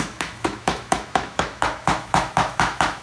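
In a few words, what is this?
hammer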